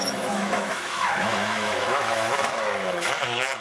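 Rally car passing close at speed, its engine revving hard with the pitch dipping and climbing again several times as the driver comes on and off the throttle. Tyre and gravel noise from the car sliding on the loose surface.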